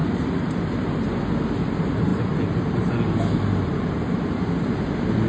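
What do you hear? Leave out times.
Steady low rumble and hum of a passenger train, heard from on board a coach.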